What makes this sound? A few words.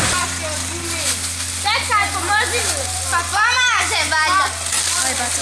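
tractor engine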